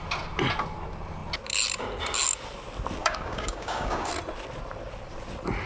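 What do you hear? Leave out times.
Hand ratchet clicking in irregular runs, with metal tools clinking and knocking against steel parts as fasteners are undone under a car.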